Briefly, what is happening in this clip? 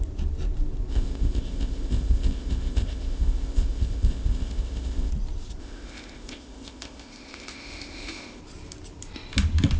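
Gel pen scratching back and forth on paper as small colour swatches are scribbled in.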